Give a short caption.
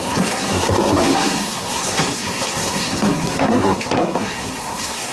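Water pouring out of a boat fuel tank's pipe fitting and splashing onto concrete as the tank is flushed with a hose to wash out old gasoline and debris.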